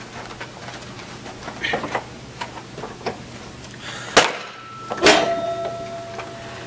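Two sharp knocks about a second apart, the second leaving a short ringing tone, over a low steady hum.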